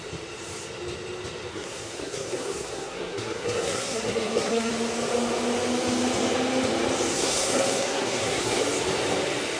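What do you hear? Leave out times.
JR East 211 series electric train pulling out and gathering speed, its traction motors humming in several tones that glide steadily upward in pitch.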